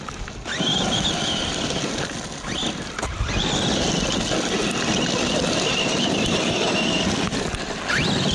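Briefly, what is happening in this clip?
ARRMA Talion XL RC truck's brushless electric motor giving a high whine under throttle, with the tyres tearing through loose gravel and dirt as it spins donuts.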